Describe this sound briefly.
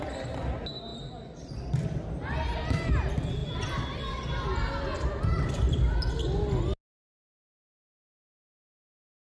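The sound of an indoor volleyball match in a large, echoing hall: players' and spectators' voices calling, with the sharp smacks of the ball being struck and short high squeaks.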